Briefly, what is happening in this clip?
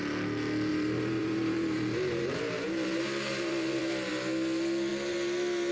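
Supercharged pro modified 4WD pulling truck at full throttle dragging a pull sled.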